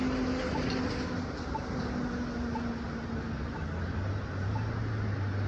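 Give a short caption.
New Flyer XDE40 diesel-electric hybrid bus standing with its drive running: a steady low hum.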